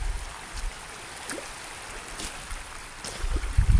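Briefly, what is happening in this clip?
Shallow sea water lapping and trickling over a pebble shore.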